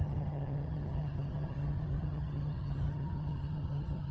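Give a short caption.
Budapest M4 metro train running through a tunnel, heard from inside the front of the train: a steady heavy rumble of wheels on rail, with thin squealing tones from the wheels now and then.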